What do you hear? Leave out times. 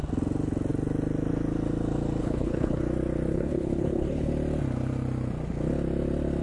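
KTM dirt bike engine running as the bike is ridden along a rough dirt track, its revs rising and falling with the throttle.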